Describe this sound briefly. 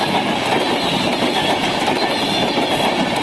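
LHB passenger coaches passing close at speed: a steady loud roar of wheels on rail with clickety-clack over the rail joints.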